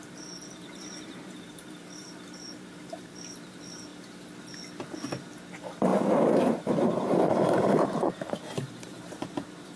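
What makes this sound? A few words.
cricket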